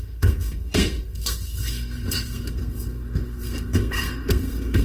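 Hands patting and pressing bread dough flat on a plastic board: a few soft slaps and taps, most of them in the first second and a half, with a low steady hum that starts about two seconds in.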